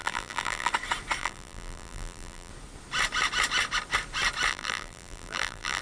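Airsoft guns firing rapid shots: a quick run of about ten shots, a pause, then a longer run of about a dozen, then three single shots near the end.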